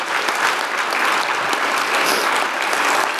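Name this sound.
applause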